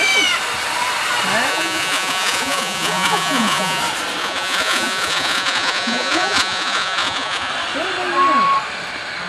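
Steady hiss of wind on the microphone, with several faint, short rising-and-falling whines.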